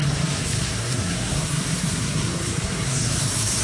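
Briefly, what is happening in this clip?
Steady low background rumble.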